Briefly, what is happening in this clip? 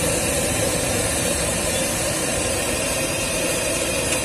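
Gas burner running steadily under a steel wok of broth heating toward the boil.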